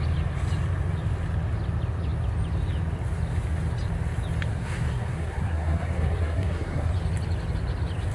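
Outdoor pasture ambience: a steady low wind rumble on the microphone, with faint short bird chirps now and then.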